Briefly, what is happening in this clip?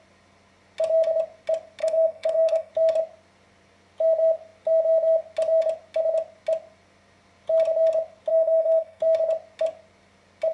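Morse code sent by hand on a straight key: a single mid-pitched sidetone beeping in short dits and longer dahs, grouped into letters and words, with a sharp click at the key strokes.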